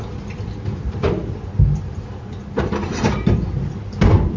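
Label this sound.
water tap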